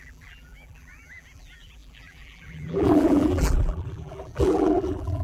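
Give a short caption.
Basketball shoes squeaking on a sports-hall floor over the hall's background din, with short high squeals curling up and down.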